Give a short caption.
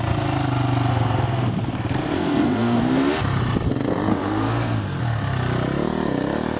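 Husqvarna 250 enduro dirt bike engine revving hard under load while climbing a rutted gully, its pitch rising and falling repeatedly as the throttle is worked.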